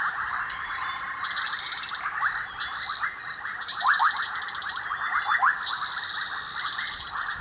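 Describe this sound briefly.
Dense night chorus of frogs calling at a pan: many overlapping short clicking calls, with a higher pulsing chorus above them.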